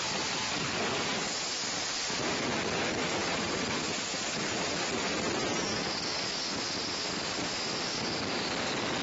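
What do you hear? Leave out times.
Ground fireworks fountains and firecrackers going off together in a loud, unbroken crackling hiss, with no separate bangs standing out.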